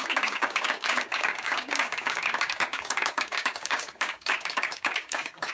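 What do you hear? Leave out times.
A small audience applauding, many hands clapping densely and steadily.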